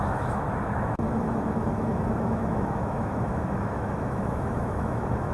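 Steady rumble of distant road traffic that cuts out for an instant about a second in.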